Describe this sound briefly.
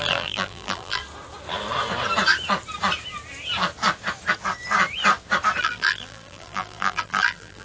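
Domestic geese honking in a poultry coop.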